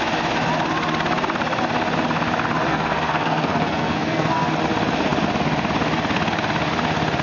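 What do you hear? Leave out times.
UH-60J rescue helicopter hovering close by, its rotor and twin turboshaft engines running steadily and loudly.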